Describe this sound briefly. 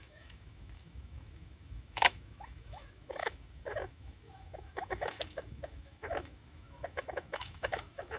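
Francolins pecking seed from a plastic bottle feeder.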